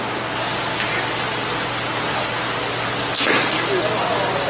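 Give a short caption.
Steady hall noise with a low hum, broken by a few faint clicks.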